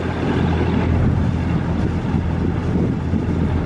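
Passenger boat's engine running steadily under way, a constant low drone with wind on the microphone. A thin high tone joins near the end.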